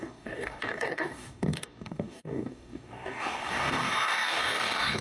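Small clicks and taps of plastic toy figures being handled and set down on a tabletop. About two and a half seconds in, a steady hiss swells up, lasts about two seconds and cuts off.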